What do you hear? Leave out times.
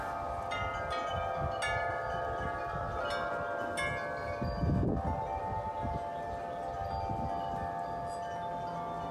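Large metal tubular wind chimes ringing continuously in gusty wind, many long overlapping tones struck over and over.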